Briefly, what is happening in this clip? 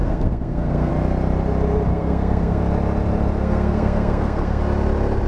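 BMW C650 GT maxi-scooter's parallel-twin engine running under way through its automatic belt drive.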